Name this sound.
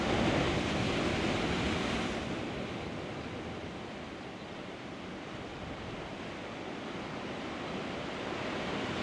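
ocean waves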